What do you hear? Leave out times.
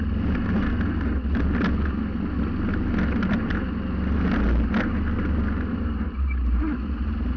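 Quad bike (ATV) engine running as it drives over a rough forest track, with frequent knocks and rattles from the bumpy ride.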